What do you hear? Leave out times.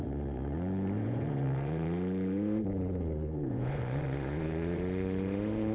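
Car exhaust running through a homemade compact straight-through muffler, heard at the tailpipe while driving. The engine pulls up through the gears several times, its pitch rising under acceleration and dropping at each upshift, with steady stretches at cruise between.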